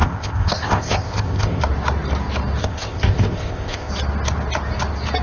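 Chef's knife julienning a red bell pepper on a wooden cutting board: quick, even strikes of the blade through the pepper onto the board, about four or five a second, over a low steady hum.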